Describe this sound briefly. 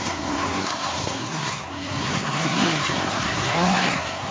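Two backpack brush cutters with two-stroke engines, a Stihl FR 480 and a Kawasaki TJ53-powered machine, cutting through dense brambles and thorny brush with 4 mm nylon line. The two engines keep rising and falling in pitch as the line bites into the growth and frees up again.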